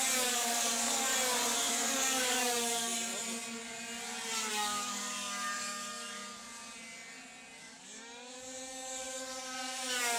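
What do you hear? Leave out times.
A field of two-stroke racing scooters passing by on a circuit, their high-revving engines whining and rising and falling in pitch as they accelerate and back off. The sound swells in several waves as riders go past.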